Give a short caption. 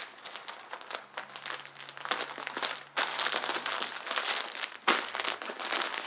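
Clear plastic bags crinkling and rustling as they are handled and opened.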